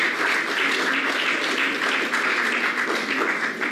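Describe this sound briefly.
Large audience applauding steadily.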